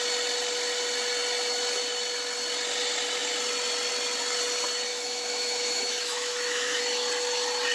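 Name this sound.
vacuum cleaner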